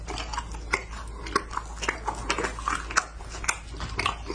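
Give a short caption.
Close-miked chewing of candy.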